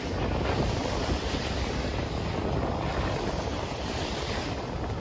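Water rushing and spraying along the hull of an IMOCA 60 racing yacht sailing fast, with wind buffeting the microphone; a steady rushing noise.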